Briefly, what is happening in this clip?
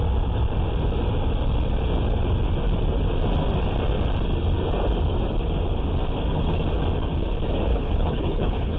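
A long, fast freight train of coal hopper cars rolling past: a steady, loud rumble of steel wheels on the rails.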